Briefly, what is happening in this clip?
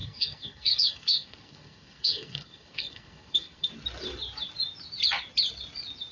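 A group of caged Hume's white-eyes calling constantly.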